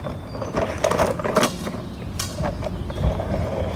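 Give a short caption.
Rustling and scattered light clicks and knocks of unpacking, as arrows and their packaging are pulled out of a parcel.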